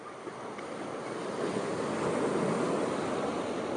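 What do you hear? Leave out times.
Ocean surf breaking and washing up a sandy beach.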